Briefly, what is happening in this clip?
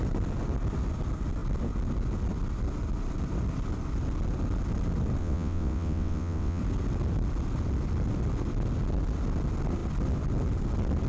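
Heavy wind buffeting on the microphone over the 2016 KLR650's single-cylinder engine running at freeway speed, a continuous loud roar.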